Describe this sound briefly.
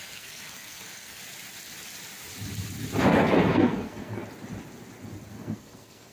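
Heavy rain falling steadily on pavement and a wet street, heard as a constant hiss.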